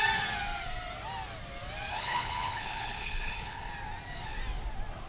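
Propel Star Wars battle drone, a small toy quadcopter, in flight: its motors whine with a pitch that keeps rising and falling as the throttle changes.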